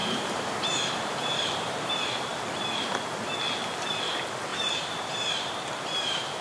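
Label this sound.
bird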